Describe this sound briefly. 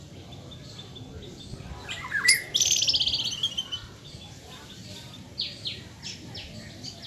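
Quick runs of high, bird-like chirps repeating in short bursts.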